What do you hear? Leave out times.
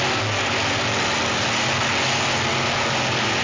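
Drag-racing car engines running loud.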